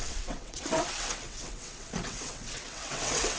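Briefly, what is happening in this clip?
Large cardboard shipping box being unpacked by hand: cardboard flaps scraping and knocking a few times.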